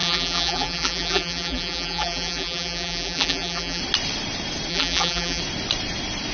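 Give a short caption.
Shallow stream water trickling as a person wades in it.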